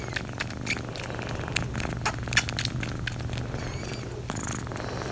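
A Himalayan cat purring steadily right against the microphone, a low continuous rumble, with scattered soft clicks throughout.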